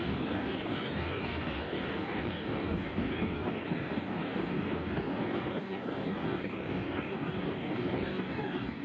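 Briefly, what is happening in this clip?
Freight train of tank cars and covered hopper cars rolling past, their steel wheels running steadily on the rails.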